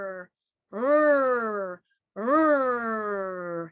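A woman's voice making drawn-out "rrrr" sounds in imitation of a race car engine revving, each rising and then sliding down in pitch. One ends about half a second in, then two more follow with short gaps.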